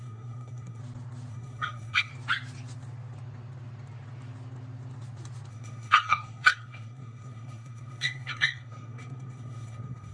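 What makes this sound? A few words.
dog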